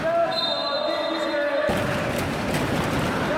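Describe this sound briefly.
Basketball game in a gymnasium: the ball bouncing on the court amid shouting from players and spectators.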